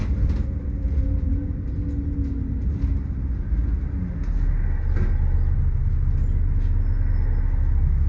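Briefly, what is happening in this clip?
Double-decker bus heard from inside while moving: a low rumble of engine, drivetrain and road, the engine's pitch rising and falling as the bus pulls away and slows.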